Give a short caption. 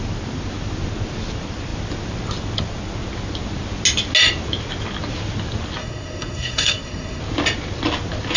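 A fork and spoon clinking against china plates, a handful of sharp separate clinks.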